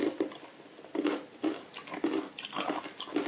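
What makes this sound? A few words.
ice chewing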